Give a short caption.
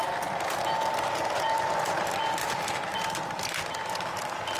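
O gauge model freight train running on three-rail track.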